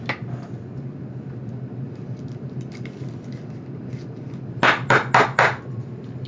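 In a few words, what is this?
knock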